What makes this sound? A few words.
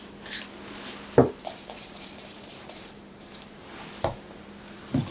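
hands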